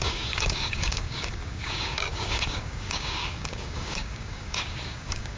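Wind rumbling steadily on a phone camera's microphone, with irregular sharp clicks and knocks from the phone being handled as it pans. The loudest click comes about half a second in.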